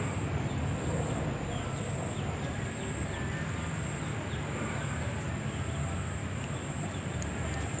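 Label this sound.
insect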